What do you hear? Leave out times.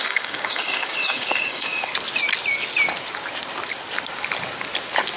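Baby monkeys chewing and smacking on soft food: irregular small wet clicks throughout.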